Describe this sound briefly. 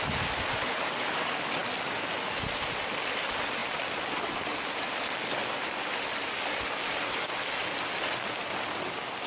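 Steady crackling hiss of many knobby mountain-bike tyres rolling over a dirt and gravel road as a pack of riders passes close by, with a constant patter of small ticks.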